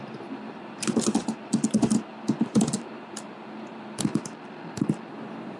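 Computer keyboard typing: a quick run of keystrokes starting about half a second in and lasting a couple of seconds, then two louder separate clicks near the end.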